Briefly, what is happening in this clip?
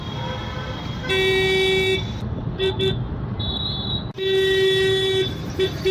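Vehicle horns honking repeatedly in street traffic: a series of short and longer beeps on one steady pitch.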